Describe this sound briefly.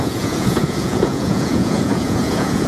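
Railway coach wheels rumbling and clicking over rail joints as a steam-hauled train's coaches pass close alongside on the adjacent track, with a steady rumble and frequent sharp clicks throughout.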